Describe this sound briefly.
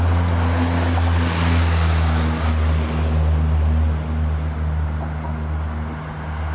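Road traffic going past close by, cars swishing by in waves.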